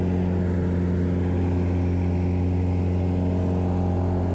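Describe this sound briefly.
Piston engine and propeller of a single-engine aerobatic plane heard from inside the cockpit, running steadily through aerobatic manoeuvres.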